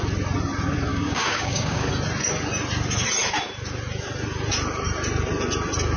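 Scattered metal clinks and taps of a wrench on bolts and a wheel being fitted onto the axle of a walk-behind tiller. One clink near the end rings briefly.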